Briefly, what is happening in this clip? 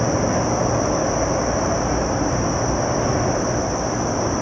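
Steady high-pitched drone of an outdoor insect chorus.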